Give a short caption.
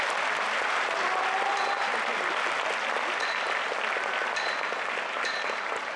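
Large arena crowd applauding in a steady wash of clapping.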